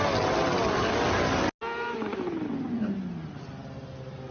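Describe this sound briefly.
Motorcycle engines revving, cut between several stunt clips. First a cruiser revs hard in a burnout, its spinning rear tyre adding a loud hiss.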